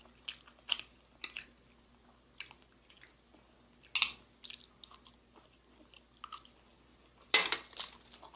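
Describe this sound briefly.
Close-miked eating sounds of a person chewing and biting fried beef and rice.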